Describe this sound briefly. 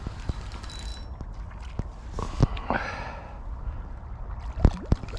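Water sloshing and splashing at the river's edge around a landing net, with scattered knocks and rustles from handling close to the microphone.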